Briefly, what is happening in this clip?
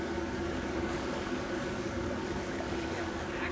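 Boat engine running steadily, a constant low hum.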